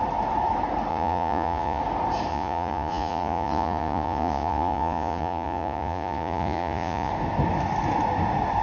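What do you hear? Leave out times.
Kawasaki–CSR Sifang C151A metro train heard from inside the carriage while running in the tunnel: a steady rumble of wheels on rail, with a steady hum.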